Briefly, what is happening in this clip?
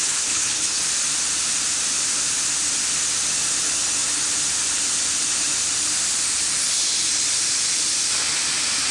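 Pressurised nitrogen escaping from an air-conditioning system's refrigerant lines through the manifold gauge hoses: a loud, steady hiss. The nitrogen is being bled off before the system is put on the vacuum pump.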